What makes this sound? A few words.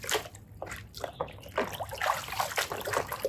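water splashing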